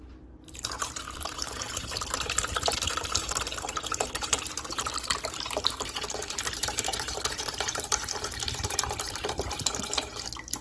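Coconut water poured from a can into a saucepan of chicken broth: a steady splashing stream that starts about half a second in and stops near the end.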